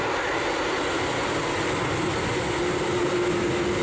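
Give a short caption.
Boeing 747-400 freighter's four jet engines running at taxi power as the jumbo rolls past.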